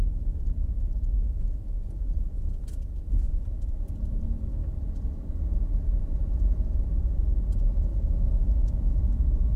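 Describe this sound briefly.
Steady low rumble of a car driving on a paved road, heard from inside the cabin: engine and tyre noise, with a couple of faint clicks.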